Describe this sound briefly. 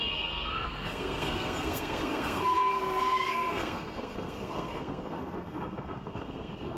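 Kalka–Shimla narrow-gauge toy train running, a steady rumble and rattle of the carriages, with several brief high-pitched wheel squeals.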